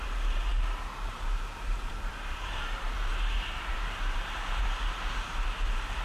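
Wind buffeting the microphone of a camera moving along a path: an uneven low rumble that rises and falls in gusts, over a steady hiss.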